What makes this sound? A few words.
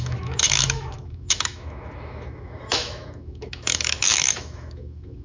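ratchet wrench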